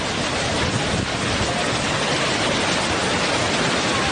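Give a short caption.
Waterfall cascading over rock ledges, a steady rushing of falling water.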